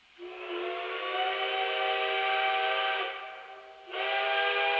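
Steam locomotive whistle blowing as the train departs: one steady blast of several tones sounding together, about three seconds long, then a brief break and a second blast from about four seconds in.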